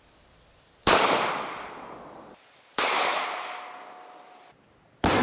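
Pistol shots from a Glock 17 fitted with a 22 TCM 9R conversion barrel, fired into soft body armor hung on a steel plate: two sharp cracks about two seconds apart, each echoing and fading. Near the end a third, duller boom starts and holds on.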